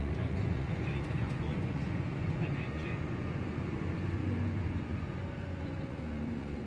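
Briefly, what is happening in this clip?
Inside a Plaxton Centro single-deck bus on the move: steady engine and road noise, the engine note shifting as it drives.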